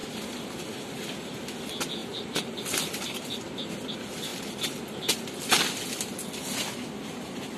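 Dry cardamom leaves and stalks rustling, with several sharp snaps and crackles, as hands work through the base of the plants picking pods. The loudest snap comes about two-thirds of the way in. An insect chirps faintly, about four times a second, around the middle.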